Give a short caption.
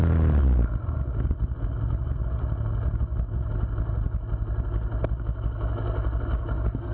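Small motorcycle engine running at steady high revs on the move.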